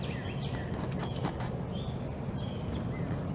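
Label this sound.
birds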